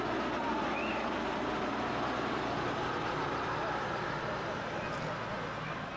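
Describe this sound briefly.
Motor vehicles running on a flooded road.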